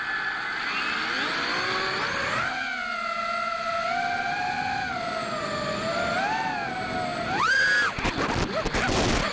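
ImmersionRC Vortex 180 racing quadcopter's brushless motors and propellers whining, heard from the craft's onboard camera. The whine starts suddenly on throttle-up and rises and falls in pitch as the throttle changes. About seven and a half seconds in it climbs sharply, then gives way to a loud, rough rushing noise for a couple of seconds before the whine returns.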